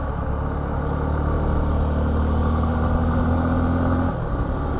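Suzuki V-Strom 250's parallel-twin engine running at steady throttle, its note climbing slightly before the pitch drops abruptly a little over four seconds in.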